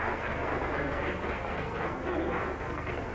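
Audience applauding, a dense steady patter of many hands clapping.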